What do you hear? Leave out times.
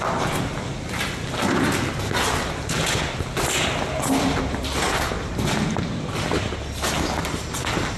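Footsteps on a debris-strewn floor, irregular.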